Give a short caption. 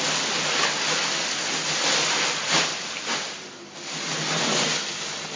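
Plastic bags crinkling and rustling as they are handled inside a polystyrene shipping box.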